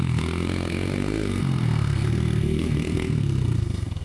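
Honda XR100 pit bike's single-cylinder four-stroke engine revving as the bike pulls away and rides off, its pitch rising and falling several times as the throttle is opened and eased.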